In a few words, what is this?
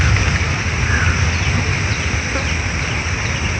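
chicken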